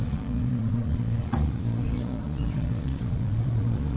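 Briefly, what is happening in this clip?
A steady low hum, swelling and easing in level.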